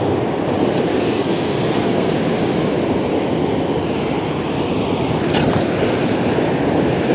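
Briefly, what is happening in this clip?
Ocean surf breaking and washing over a rocky shore, a steady rushing sound.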